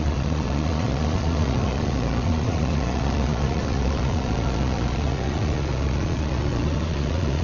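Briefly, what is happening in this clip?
Single-engine light aircraft's piston engine and propeller running steadily in flight, a constant low drone with the rush of air over it, heard from inside the cockpit.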